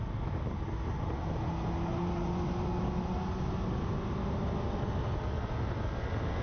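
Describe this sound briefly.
Heavy wind rush and tyre roar on an exterior-mounted camera on a car at track speed.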